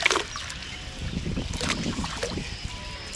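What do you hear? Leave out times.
Water splashing and dripping as a wet fishing net is hauled by hand out of a lake into a canoe, in irregular short splashes.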